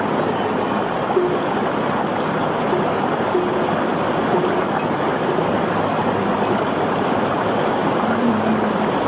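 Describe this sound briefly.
Shallow, rocky stream rushing steadily over stones.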